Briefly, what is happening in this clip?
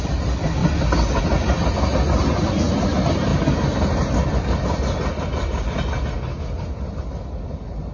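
Freight train tank cars and covered hoppers rolling past: a steady rumble and clatter of steel wheels on rail, with a few sharper clanks.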